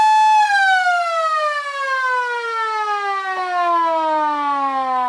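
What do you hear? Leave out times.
Small Model A electromechanical siren.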